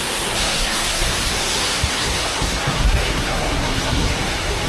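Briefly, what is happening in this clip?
Waterfall: a steady rush of falling water, with gusts of wind buffeting the microphone.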